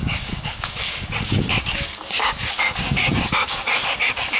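Black Labrador retriever panting in quick, even breaths, about three a second later on, with a few low bumps in between.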